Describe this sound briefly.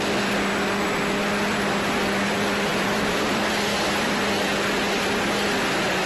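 Onboard sound of an E-flite Wildcat RC warbird in flight: loud wind rush over the camera.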